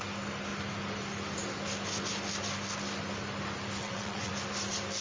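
Kitchen knife slicing and scraping through mango skin and flesh in short strokes: a cluster about one and a half seconds in and a quicker run of about five near the end. A steady low hum underlies it.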